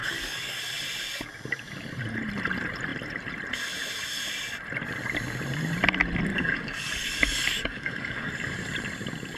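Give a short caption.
Scuba regulator breathing heard underwater.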